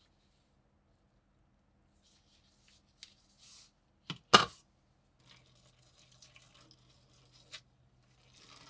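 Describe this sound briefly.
Hand sanding of rusty metal scale parts with a sandpaper sanding block.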